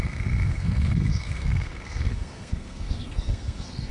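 Outdoor ambience: a low, uneven rumble with a steady high whine that stops a little past halfway. Faint, high chirps of small birds come in through the second half.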